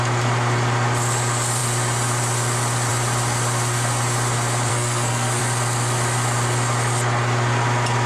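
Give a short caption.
Metal lathe running at a steady speed with an even motor hum, while a strip of sandpaper is held against a small spinning metal bearing adapter, giving a hissing scratch in two stretches. The sanding takes a little off the adapter's outside diameter.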